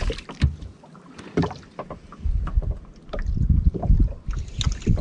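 Water sloshing against the hull of a small boat at sea, in uneven low surges that are loudest near the end, with scattered clicks and knocks from gear on board.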